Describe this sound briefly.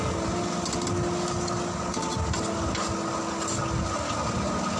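A steady machine-like hum with a few light clinks, as half-boiled basmati rice is spooned over the chicken in the biryani pot.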